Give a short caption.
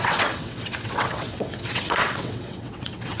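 Pages of a hardcover book being turned and handled: a string of short papery swishes and light taps.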